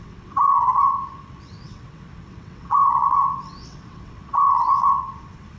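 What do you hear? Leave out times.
Zebra dove calling over and over.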